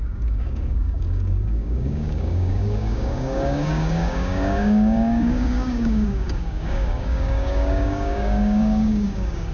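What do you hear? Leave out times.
Ferrari engine heard from inside the cabin, accelerating hard with its pitch climbing and dropping back at each gear change, over a heavy low road rumble.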